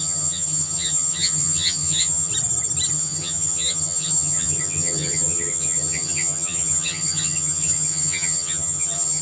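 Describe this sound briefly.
A steady, high-pitched drone of insects such as crickets.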